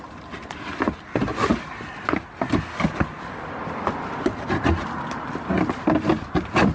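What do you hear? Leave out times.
Cardboard box rustling, scraping and knocking irregularly as goats push their heads into it and shove it around.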